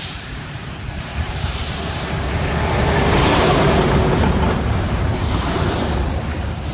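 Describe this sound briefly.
Compressed-air gravity-feed spray gun hissing as it lays clear coat onto a car bonnet, the hiss swelling and fading evenly with each pass of the gun.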